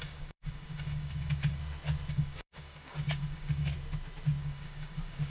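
Low steady hum of room and microphone noise, with a few faint clicks from the computer as tracking frames are stepped. The sound cuts out completely twice, briefly.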